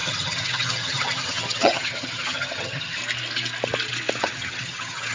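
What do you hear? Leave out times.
Water pouring steadily into a koi pond from an inflow, splashing on the surface, over a low steady hum.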